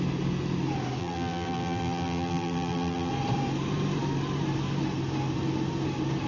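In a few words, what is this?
tow truck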